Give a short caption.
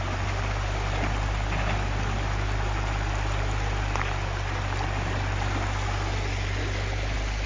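Fast-flowing, muddy river rushing over rocks and gravel, a steady hiss of water, over a steady low hum from a mini excavator's engine.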